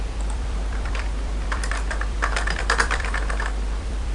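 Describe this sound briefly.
Typing on a computer keyboard: a few short runs of keystrokes.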